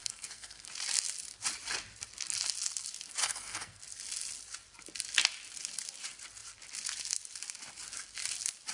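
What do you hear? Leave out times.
Bead-filled pearl clay being squeezed and pulled apart in the hands, its tiny foam beads giving off a faint, irregular crackling and crinkling.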